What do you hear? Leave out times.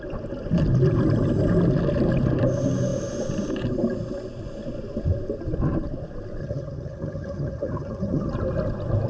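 Underwater sound of scuba divers breathing through regulators.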